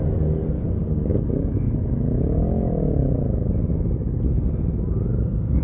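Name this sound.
motorcycle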